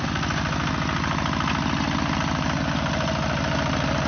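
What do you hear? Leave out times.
Kubota RT140 walk-behind tractor's single-cylinder diesel engine running steadily as it ploughs wet paddy mud. A couple of sharp clicks stand out.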